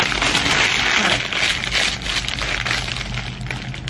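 Paper sandwich wrapper crinkling and rustling as it is handled, loudest in the first two seconds and dying down toward the end.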